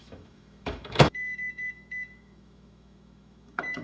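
Retro-style countertop microwave: the door shuts with a knock and latch click about a second in, followed by a few short beeps as it is set. Near the end another click and beep, then the oven starts running with a steady hum.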